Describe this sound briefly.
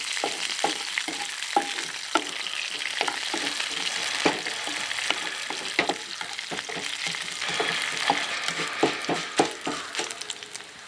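Dried red chillies and curry leaves sizzling and spattering in hot oil in a small non-stick frying pan, frying for a South Indian tempering. A wooden spatula stirs them and clicks against the pan many times.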